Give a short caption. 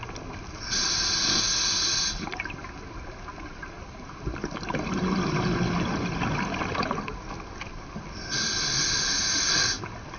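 Scuba diver breathing through a Poseidon regulator underwater: three slow breath cycles, each a short sharp hiss as air is drawn through the demand valve.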